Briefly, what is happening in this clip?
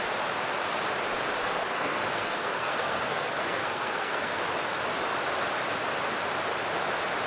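Shallow stream water rushing steadily over rocks, an even hiss with no breaks or splashes standing out.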